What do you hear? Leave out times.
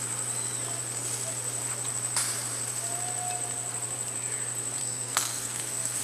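Steady high-pitched insect trill, with a few sharp clicks of metal tongs against the wire grill grate as chicken legs are turned over charcoal.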